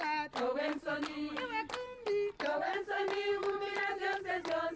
Simatelele, Binga, Zimbabwe - Let's work and stand on our own feet...
The women of Zubo's Simatelele Women's Forum are singing and dancing after a forum meting... they encourage each other and other women to stand on their own feed, economically; not just expecting their husbands to care for them...
Zubo Trust is a women’s organization bringing women together for self-empowerment.